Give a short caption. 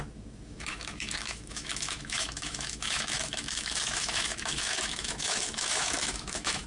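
A trading-card pack wrapper being torn open and crinkled. The sound is faint.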